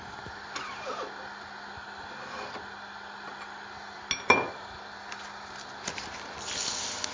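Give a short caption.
Small wood lathe running with a steady motor hum.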